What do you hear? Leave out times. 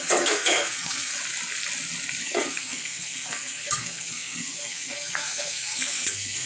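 Onions, green chillies and crushed garlic sizzling steadily in oil in a steel kadai, with a spatula scraping and clicking against the pan as it is stirred.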